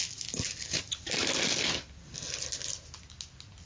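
Small clear plastic component bags crinkling and rustling as they are handled, in several short bursts, the loudest about one and a half seconds in.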